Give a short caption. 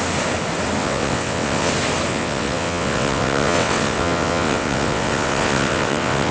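Ocean surf breaking and rushing in choppy water, a dense steady roar of water.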